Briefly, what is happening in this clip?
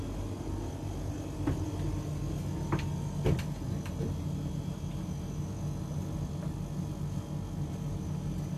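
Steady low machinery hum.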